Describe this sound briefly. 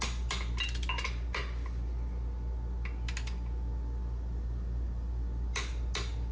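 Ratchet-head torque wrench being worked on crankshaft main cap bolts.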